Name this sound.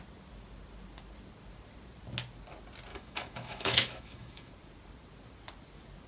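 LEGO bricks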